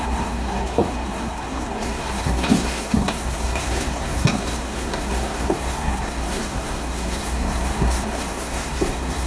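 Plastic food-handling gloves crinkling and rustling as hands shape and coat mashed-banana balls over a glass bowl, with scattered light clicks and taps. The rustling gets louder about one and a half seconds in.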